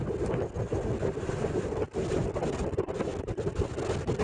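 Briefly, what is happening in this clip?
Steady rumble of a moving road vehicle, its engine and tyres running on the road, with wind noise on the microphone.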